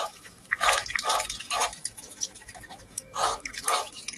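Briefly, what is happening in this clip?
Muscovy duck dabbling for chopped collard greens in a tub of water: wet slurps, splashes and bill clicks in irregular clusters with short pauses between them.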